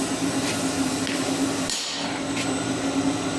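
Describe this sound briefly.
A few sharp, ringing hammer blows at the anvil on hot iron, struck at irregular intervals over a steady low hum.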